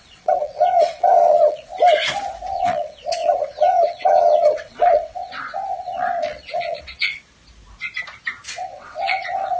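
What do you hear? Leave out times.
Zebra dove (Malay dove) cooing: runs of rapid, short, rolling coo notes in several phrases, with pauses between them.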